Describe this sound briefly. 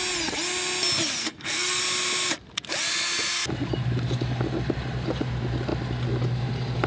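Cordless drill running in a series of short bursts, starting and stopping with a brief rise or fall in pitch, as it drills holes through a sailboat deck.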